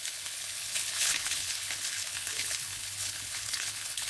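Egg, flaked fish and straw potatoes sizzling in a nonstick frying pan while a spatula stirs and scrapes through them, with many small clicks and a low hum underneath. The pan has just come off the heat and the eggs are setting in its leftover heat.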